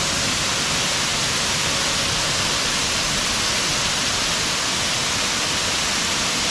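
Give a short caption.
Waterfall rushing: a steady, even hiss of falling water with no change throughout.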